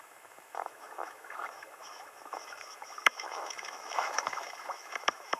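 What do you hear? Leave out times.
Lake water sloshing and splashing close by, with scattered sharp clicks.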